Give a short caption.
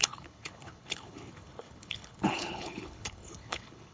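A person eating by hand, chewing and smacking mouthfuls of rice and pork curry, with many short wet clicks at uneven intervals throughout.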